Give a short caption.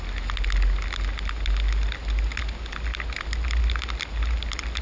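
Skis sliding and scraping over heavy wet snow, with irregular sharp crackles and clicks, over a low wind rumble on the microphone.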